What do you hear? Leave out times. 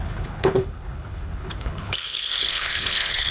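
Angle grinder with a thin disc grinding a chainsaw chain's cutters on the bar.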